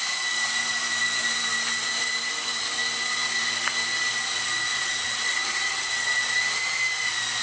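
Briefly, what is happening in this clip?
Electric motors and twin counter-rotating rotors of an E-flite CX3 Huey micro RC helicopter, a steady high whine over a hiss of rotor wash as it flies.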